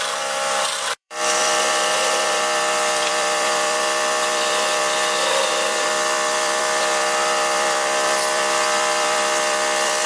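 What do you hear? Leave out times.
Wood lathe running with a steady motor hum while a hand-held chisel scrapes the spinning wooden workpiece in a continuous cut.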